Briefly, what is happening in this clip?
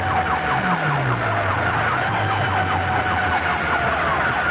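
Very loud sound from a stacked sound-box speaker setup: a siren-like wailing tone over rapid ticking, with three deep bass sweeps that fall in pitch.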